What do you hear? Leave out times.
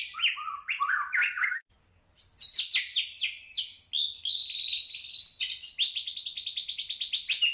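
White-rumped shama (murai batu) singing.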